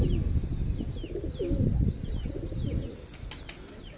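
Domestic pigeons cooing, with short high chirps from other birds repeating throughout and a low rumble under the first few seconds.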